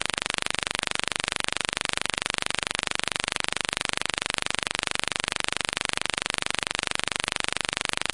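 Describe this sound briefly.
A steady, unchanging hiss that keeps the same level throughout, with nothing else heard over it.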